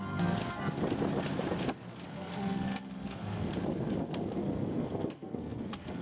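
Vintage stationary engines running, a busy mechanical clatter with wind buffeting the microphone; the sound changes abruptly about two seconds in.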